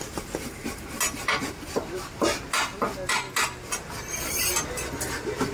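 Metal cooking utensils clanking at a street-food griddle: a run of sharp metal strikes and clatters, thickest through the middle.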